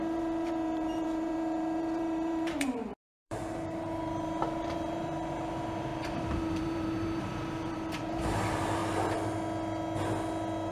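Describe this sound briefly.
Amada Promecam CNC pressbrake running, its hydraulic system giving a steady hum.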